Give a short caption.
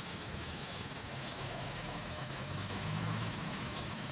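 A steady, high-pitched chorus of insects, crickets by the sound of it, shrilling without a break.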